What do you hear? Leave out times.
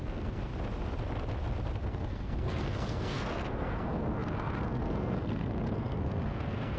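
Loud, steady wind and engine noise from a skydiving jump plane: the roar of the cabin.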